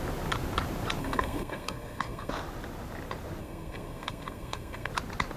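Pruning shears snipping through the stem ends of oak twigs: a string of sharp, irregular clicks, the loudest about one and a half seconds in.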